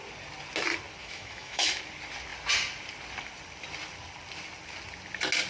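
A slotted spatula scraping and knocking against a wok while stir-frying squid: four sharp strokes, the second and fourth the loudest.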